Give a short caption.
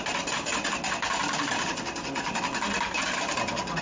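Wire whisk beating wine sabayon (egg yolks and wine) in a stainless steel bowl over a pot of boiling water: a fast, steady clatter of metal wires scraping the bowl.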